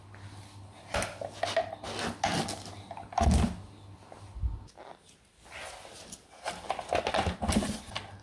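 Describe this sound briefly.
Plastic housing halves and internal parts of a Dewalt DCN692 cordless framing nailer being handled and pulled apart: irregular clicks, knocks and rattles, with a few louder knocks.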